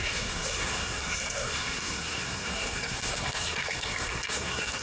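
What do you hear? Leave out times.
Wild birds calling.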